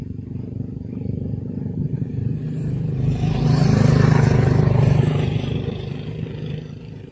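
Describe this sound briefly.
Two motor vehicles passing on the road one after the other, their engine and tyre noise swelling and fading away.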